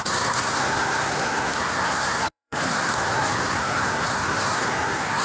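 Electric arc welding on a steel tube: a steady crackling sizzle from the arc, with a brief break near the middle.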